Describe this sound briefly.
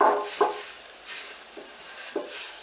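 A wooden napkin holder handled and set down on a plastic-sheeted table: about six short, light wooden knocks and clatters between soft rustles of the plastic sheet.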